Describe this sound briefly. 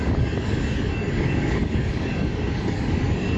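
Cars of a mixed freight train rolling past at steady speed: a continuous rumble of steel wheels on the rails.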